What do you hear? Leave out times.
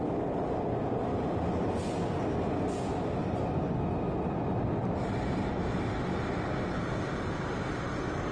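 SEPTA Broad Street Line subway train of Kawasaki B-IV cars running at an underground platform: a loud, steady rumble of wheels and motors.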